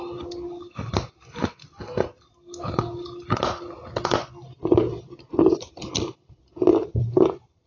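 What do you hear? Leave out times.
Wet slate pencil being bitten and chewed up close: an irregular run of sharp crunches and gritty chewing.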